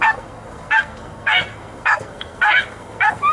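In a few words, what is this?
dog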